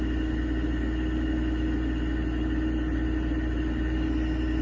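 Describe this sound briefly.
Steady low rumble and hum with a few constant tones, unchanging.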